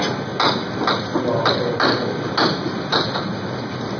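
Chalk writing on a chalkboard: a string of sharp, irregular taps as the chalk strikes the board, about five loud ones, with light scratching between them.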